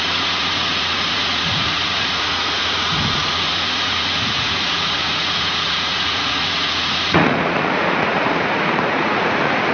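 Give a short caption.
Steady cockpit noise of a Cessna 152 in cruise, heard through the aircraft's audio feed.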